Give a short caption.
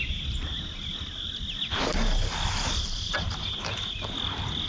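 Steady high-pitched drone of insects.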